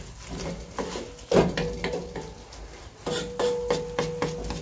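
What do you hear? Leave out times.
Wooden spatula stirring and scraping through bacon and vegetables in a cast iron Dutch oven, knocking against the pot's sides and bottom.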